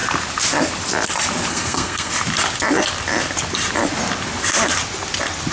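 Eight-day-old puppies nursing, with irregular short grunts, squeaks and suckling smacks.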